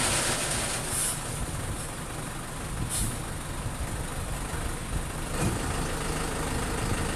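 Steady background noise like distant road traffic, with two short hisses a couple of seconds apart and a faint high whine throughout.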